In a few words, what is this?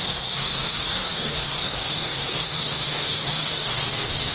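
drone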